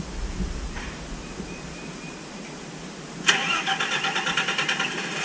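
Natural-gas garbage truck running while stopped: a low engine rumble, then about halfway through a sudden loud mechanical whine with a fast flutter comes in, easing into a steadier high whine near the end.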